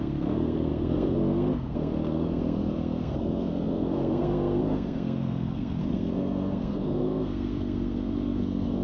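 Dirt bike engine heard from the rider's seat, its pitch rising and falling several times as the rider opens and eases the throttle along a dirt road.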